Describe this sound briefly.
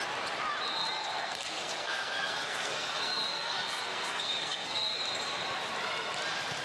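Volleyball game noise in a large hall: balls being struck and bouncing on the courts, short high-pitched squeaks at intervals, and a steady chatter of players and spectators.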